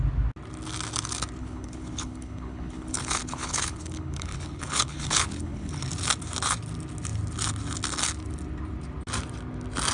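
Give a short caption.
Crisp roasted seasoned laver (seaweed snack) sheets and their plastic packet crinkling and crunching as they are handled and broken up, in a long run of short crackly bursts.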